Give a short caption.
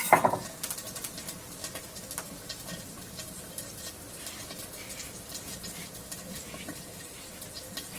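Wood fire crackling steadily with many small pops.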